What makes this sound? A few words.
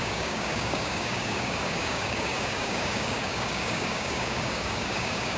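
river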